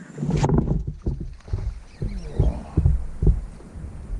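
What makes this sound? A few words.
duck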